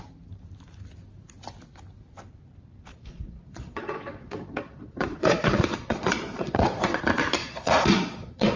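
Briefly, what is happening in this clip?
Glossy slime being handled by hand, pulled out of a plastic mold tray and squeezed and stretched between the fingers.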